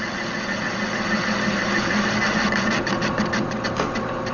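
Metal lathe running steadily while a brazed carbide tool takes a cleanup cut on a spray-welded shaft journal. From about three seconds in there is a rapid run of sharp ticks.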